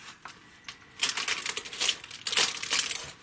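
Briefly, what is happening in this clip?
Clear plastic sheeting crinkling as it is handled and pulled out of a felt-lined case, in two louder spells.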